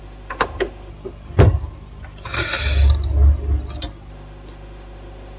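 Handling of a small phone motherboard and its metal shield on a workbench: a few light clicks, a sharp knock about a second in, then a second or so of rustling that ends in a click.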